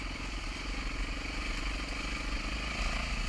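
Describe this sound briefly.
Yamaha WR-F four-stroke single-cylinder enduro motorcycle running under way on the trail, its engine note rising and falling with the throttle, heard close up from the bike.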